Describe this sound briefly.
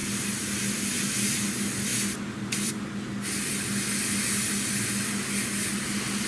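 Gravity-feed airbrush spraying paint in repeated bursts of hiss, broken by short gaps.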